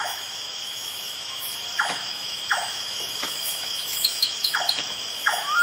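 Night-time insect chorus: crickets chirring in a steady high-pitched drone. Short falling chirps from another animal break in every second or so.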